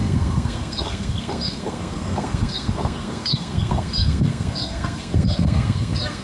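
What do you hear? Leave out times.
Domestic roosters crowing several times.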